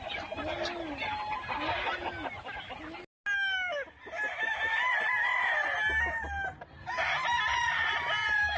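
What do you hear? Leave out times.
Gamefowl roosters crowing again and again, several calls overlapping, with chickens clucking among them.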